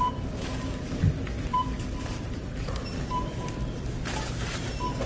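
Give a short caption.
Self-checkout station beeping.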